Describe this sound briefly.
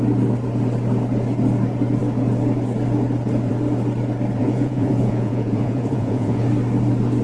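Small motor running steadily with an unchanging low hum.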